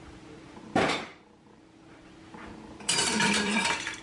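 A single sharp knock about a second in, then metal kitchen utensils clattering together from about three seconds in as a handful is lifted out of a utensil crock.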